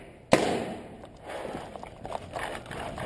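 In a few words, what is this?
paintball gun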